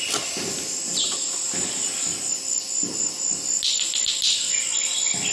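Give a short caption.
Insects trilling steadily in a high register.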